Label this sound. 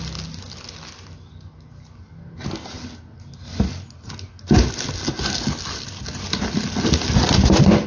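plastic bag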